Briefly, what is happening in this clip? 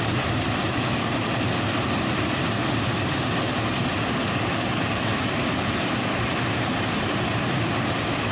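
Small two-tier mountain waterfall cascading over granite rock into a stream: a steady, unbroken rush of falling water.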